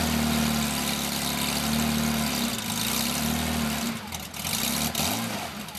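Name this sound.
car engine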